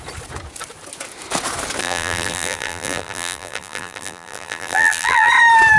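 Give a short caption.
Light clanks of a metal dog bowl, held in a Shiba Inu's mouth.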